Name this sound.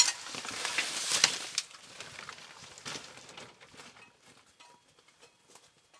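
plastic rustling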